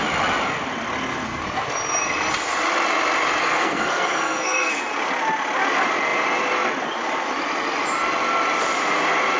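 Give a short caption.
Side-loader garbage truck working at the kerb: engine and hydraulics running with a whine that shifts in pitch as the lifting arm works, broken by repeated short hisses of the air brakes.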